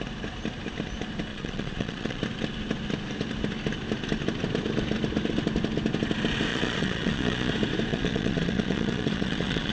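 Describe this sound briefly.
Motor scooter engines on the move over a steady rushing noise.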